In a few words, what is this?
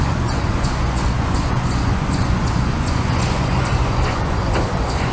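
ticking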